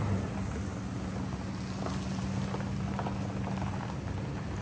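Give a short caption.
A truck engine running at low speed.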